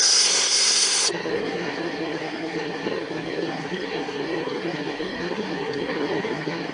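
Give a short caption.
Electric angle grinder buffing the rusty exhaust pipe at its flex section.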